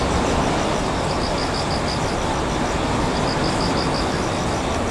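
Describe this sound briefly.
Steady outdoor background noise of traffic and the rail yard.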